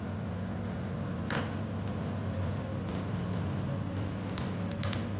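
A steady low hum under a few short, sharp clicks of metal kitchen tongs against a pan and raw chicken thighs. The loudest click comes about a second in, and a quick run of smaller ones follows later.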